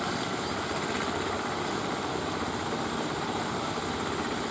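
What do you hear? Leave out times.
Motor of a small outrigger fishing boat running steadily as it passes close.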